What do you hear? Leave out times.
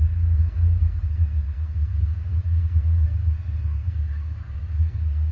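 Stock race car's engine idling with an uneven low rumble.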